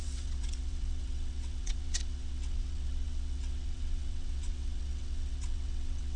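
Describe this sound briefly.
A steady low hum under a scattering of faint, irregular clicks.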